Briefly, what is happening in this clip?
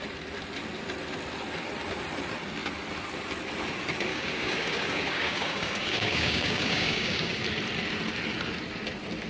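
00 gauge model trains running on a small layout, with the locomotive motors whirring and the wheels clicking over the track.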